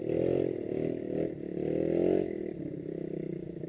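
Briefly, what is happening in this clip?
Trail motorcycle engine running under riding load, its pitch rising and falling as the throttle is opened and closed, with rattling from the bike over the rough track.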